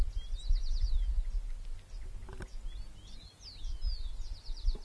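Birds singing, with rapid trills and swooping chirps, over a loud low rumble.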